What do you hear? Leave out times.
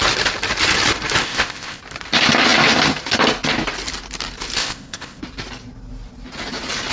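Crinkling plastic packaging: a bag of small sealed plastic blind-bag sachets being handled and tipped out onto a table.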